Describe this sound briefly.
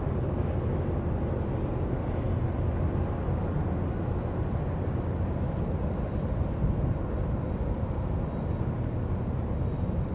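Steady low rumble of a ship's engine, with wind on the microphone and the wash of water.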